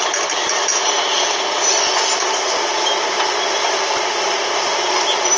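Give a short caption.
Walking dragline working in a phosphate mine: a steady machinery noise.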